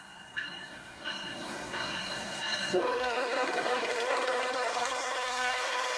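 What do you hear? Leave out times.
Horn of a BNSF GE ES44C4 locomotive leading a freight toward a grade crossing, sounding several tones together.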